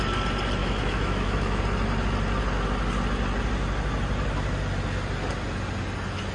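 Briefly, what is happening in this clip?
A diesel passenger train pulls out of the station.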